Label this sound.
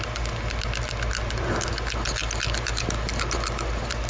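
tongue ring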